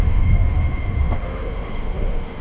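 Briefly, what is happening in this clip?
Jet engines of taxiing General Dynamics F-16 Fighting Falcons, a loud steady rumble with a high whine held on one pitch.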